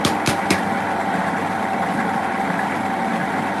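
Cheap electric stand mixer running steadily, its beater turning through a bowl of bicarb soda mix, with a few sharp clicks in the first second.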